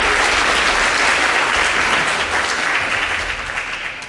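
Audience applause from a conference hall crowd, dense and steady, tapering off slightly near the end.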